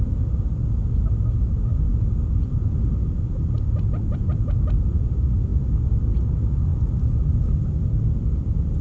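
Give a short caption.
A steady low rumble throughout, with faint clucking calls from quail a few times.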